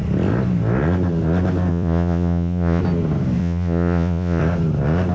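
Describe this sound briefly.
Engines of a large group of scooters and motorcycles running at low speed, several revving up and down at once, their rises and falls in pitch overlapping.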